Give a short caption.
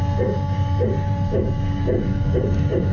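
LGB garden-railway steam locomotive chuffing as it runs.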